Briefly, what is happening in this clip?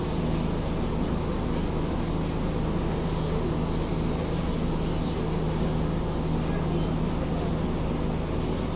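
A steady low machine hum with an even pitch, unchanging throughout.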